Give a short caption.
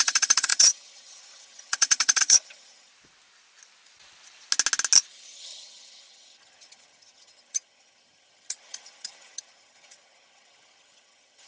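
Hand hammer striking a hot steel seax blade on an anvil in quick runs of blows, with a short metallic ring under the first run.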